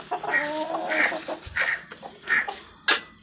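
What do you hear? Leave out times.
Chickens clucking.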